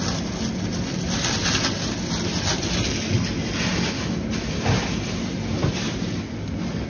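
Omelette frying in a nonstick pan, with a faint, irregular sizzle and crackle over a low steady hum.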